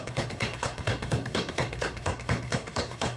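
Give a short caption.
Tarot cards being shuffled hand over hand.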